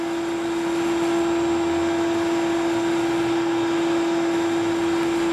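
Shop vacuum running steadily with a constant whine, its hose nozzle sucking up loose UHMW plastic milling chips.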